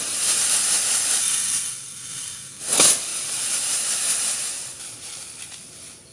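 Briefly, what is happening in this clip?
Long grass being pulled up and bundled by hand: the blades rustle and swish, with several sharp snaps as stems break.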